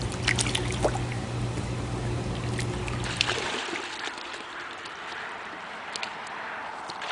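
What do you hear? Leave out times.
Trickling and splashing water as a puppy swims in a backyard pool, over a steady low mechanical hum with a few light clicks.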